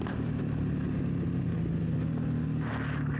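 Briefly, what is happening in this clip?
1998 Honda XR650L's single-cylinder engine running under way at road speed, its note shifting in pitch with the throttle. Wind rushes over the bike-mounted microphone.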